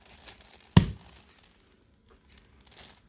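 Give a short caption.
Plastic clicking and rattling of a 10x10x10 Rubik's cube as its slices are turned by hand.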